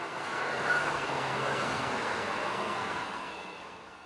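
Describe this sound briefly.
A limited express train passing at speed.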